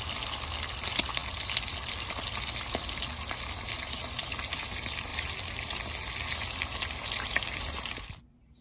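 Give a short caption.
Whole croaker fish frying in hot oil.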